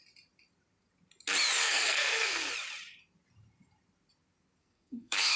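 Daewoo electric jigsaw switched on briefly twice without cutting anything. Each time the motor comes in at full speed and then winds down with a falling whine over a second or two: once about a second in, and again near the end.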